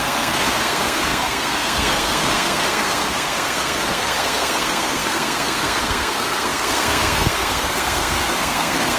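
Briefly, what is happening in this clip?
Small waves breaking and washing up a sandy beach.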